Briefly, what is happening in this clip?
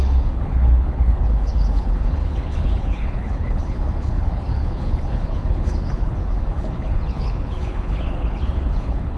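Many short bird calls and chirps in a garden with peafowl, over a steady low rumble.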